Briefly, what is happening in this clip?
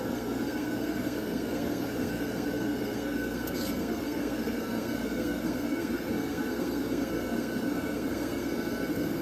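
A newly rebuilt Beckett AFII oil burner.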